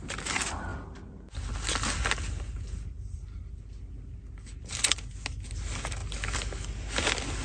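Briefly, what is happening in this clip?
Plastic snack wrappers and packaging crinkling in irregular bursts as they are handled, over the ferry's low steady drone.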